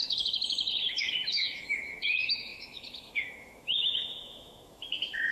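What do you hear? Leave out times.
Songbirds singing.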